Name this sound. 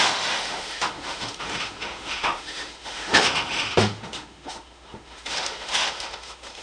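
plastic bag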